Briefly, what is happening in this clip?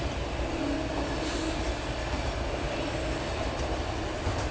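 Freight locomotive air horn blowing for a grade crossing.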